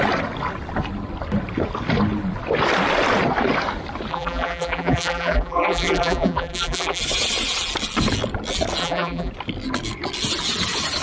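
Rapid mechanical clicking and a steady whirring whine of a fishing reel, starting about five seconds in as the bent trolling rod is taken up with a fish on. Water splashes and lapping come before it.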